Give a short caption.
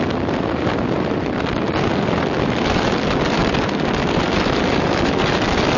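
Loud, steady wind rushing over the microphone of a camera travelling at highway speed, with engine and road noise blended underneath.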